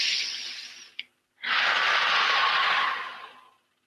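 A man's deep breath in and then a long breath out, close to a headset microphone, with a small click between them.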